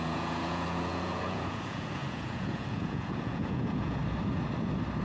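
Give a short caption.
Heavy diesel lorries driving past close by.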